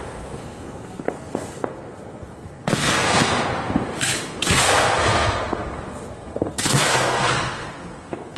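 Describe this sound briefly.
Fireworks going off at close range at the launch site.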